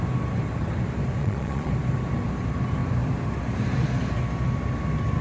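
Steady outdoor background rumble, heaviest in the low end, with a faint steady high tone held above it.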